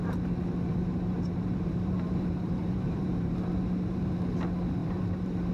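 Cabin noise of a Boeing 737-800 on final approach, heard from a window seat over the wing: its CFM56-7B engines and the rushing air make a steady loud drone with a constant low hum.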